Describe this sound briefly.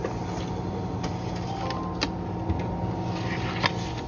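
Office multifunction laser printer running as it feeds sheets out onto its output tray: a steady mechanical whir and hum with a few sharp clicks from the paper path.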